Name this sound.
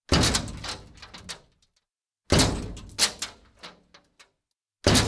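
impact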